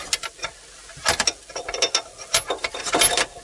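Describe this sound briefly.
Braided stainless-steel flexible tap hose and its metal end fitting being handled under a stainless-steel sink, tapping and rattling against the sink while it is fed up toward the mixer tap's inlet.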